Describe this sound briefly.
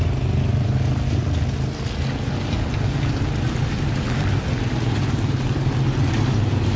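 Street traffic: motor vehicle engines running close by, steady throughout.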